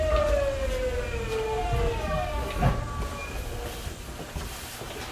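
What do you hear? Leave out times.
Hitachi GTO-VVVF inverter of a Tokyu 9000 series train whining in several stacked tones that fall steadily in pitch as the train slows for the next station, heard inside the passenger car over wheel-on-rail rumble.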